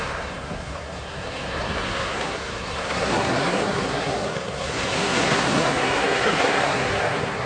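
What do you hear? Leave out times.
Small waves breaking on a beach of smooth, round black pebbles, each surge washing up and drawing back so the pebbles roll and clatter.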